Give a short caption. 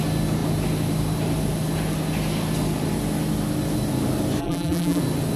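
Automatic carpet washing machine running: its electric gear motors, conveyor belt and rollers make a steady mechanical hum with several held tones over an even noise.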